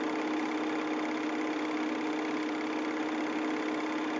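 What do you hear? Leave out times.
Home-movie film projector running: a steady, unchanging whir of its motor and film mechanism.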